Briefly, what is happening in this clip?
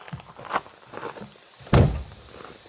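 Footsteps on a dirt track.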